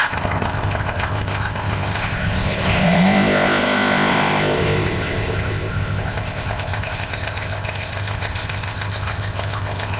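MerCruiser 3.0 four-cylinder sterndrive engine running on test after a new drive coupler was fitted. It idles, is revved up once about two seconds in, and falls back to idle about three seconds later. The owner says the engine is not running correctly.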